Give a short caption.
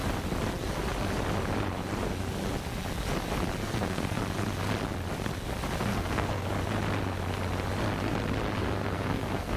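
Multirotor drone's motors and propellers whirring steadily, heard through its onboard camera microphone, with a low hum that shifts in pitch as the drone manoeuvres and wind rushing over the microphone.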